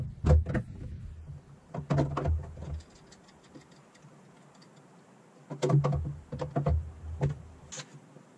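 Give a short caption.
Irregular bursts of light clicks, knocks and rubbing with dull thumps: a Bimmerworld tunnel-mount gear shifter and its lever being handled and shifted into position on the car's transmission tunnel.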